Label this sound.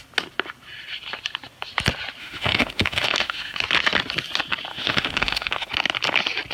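plastic bag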